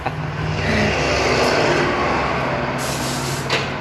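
A long hiss of escaping air that swells about a second in and dies away near the end, with a short click just before it stops, over a steady low machine hum.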